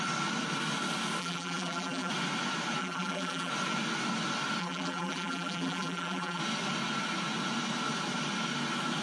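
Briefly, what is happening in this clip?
Freight train's container flat wagons rolling steadily past: a continuous rumble of wheels on rails, with a steady high tone running above it.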